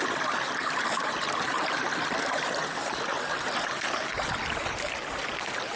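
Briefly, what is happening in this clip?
Leaves and tall grass rustling steadily, with scattered twig snaps and clicks, as hikers push on foot through dense bush.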